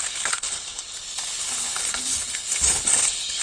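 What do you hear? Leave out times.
Dry bamboo leaves and stalks rustling and crackling as they are brushed and pushed aside at close range, with a few sharp snaps and clicks scattered through.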